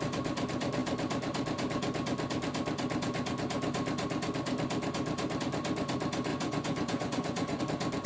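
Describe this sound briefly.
CNY portable embroidery machine stitching: rapid, steady needle strokes with a steady high whine from its motors.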